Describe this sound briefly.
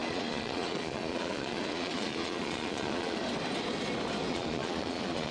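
Empty centre-beam lumber flatcars rolling fast past the camera, a loud, steady rumble with the wheels clattering.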